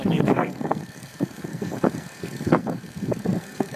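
BMW 325's straight-six petrol engine running at idle under the open bonnet, with uneven louder bursts over it.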